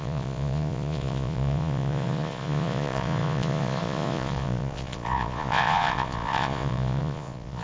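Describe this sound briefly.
A car's engine revving up and down repeatedly as it is driven hard.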